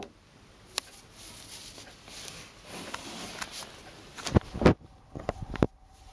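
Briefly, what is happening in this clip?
Handling and movement noises.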